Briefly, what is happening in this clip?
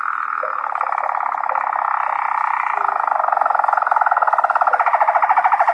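Harzer Roller canary singing: a few quick repeated notes.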